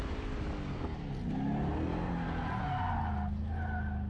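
LS3 V8 engine of a drifting Nissan 240SX revving up and down through a transition from one slide to the other, then held at steady revs near the end, with the tires squealing.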